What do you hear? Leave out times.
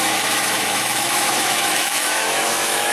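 Drag car engines running loudly and steadily at the starting line.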